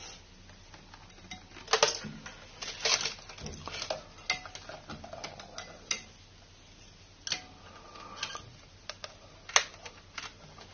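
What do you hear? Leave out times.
Scattered light clicks and rustles of hands handling loose wires and plastic connectors, irregular and sudden.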